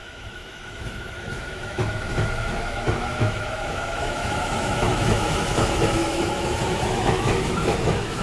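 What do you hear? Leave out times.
Tobu 50050 series ten-car electric train pulling away.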